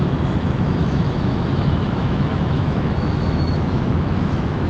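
Steady background noise of outdoor ambience, a low even rumble and hiss with no distinct events.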